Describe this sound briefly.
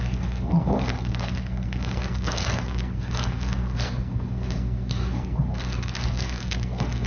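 A small dog rummaging through crumpled paper towels and a crinkle toy: irregular spurts of papery crinkling and rustling.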